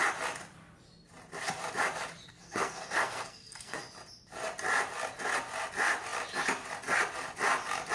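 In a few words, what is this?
hand saw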